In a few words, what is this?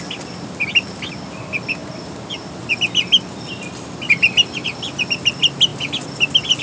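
chicken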